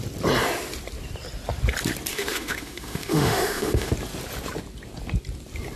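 Landing net and fishing rod being handled on a float tube: rustling noises and small clicks, with a sharp knock a little after three and a half seconds in.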